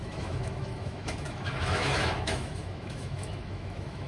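A steady low mechanical hum, with a loud hiss lasting about a second about two seconds in.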